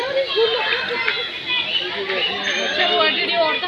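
Children playing and calling out, several voices overlapping in a steady babble.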